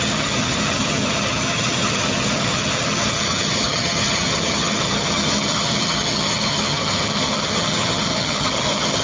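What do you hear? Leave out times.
Jet engines of a twin-engine wide-body airliner taxiing at low thrust: a steady whine and rush with high tones held over a constant hiss.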